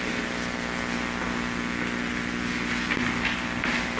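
Steady electrical hum with faint handling sounds, and one sharp knock about three seconds in.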